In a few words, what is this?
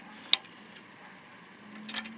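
ratchet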